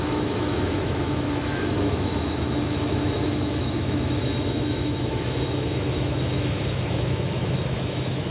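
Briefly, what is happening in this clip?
CSX freight train rolling across a steel trestle bridge.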